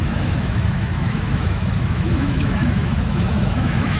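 Steady high-pitched insect droning over a constant low rumble.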